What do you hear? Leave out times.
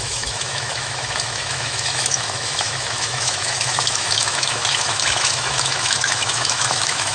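Pieces of coated beef deep-frying in hot oil in a wok.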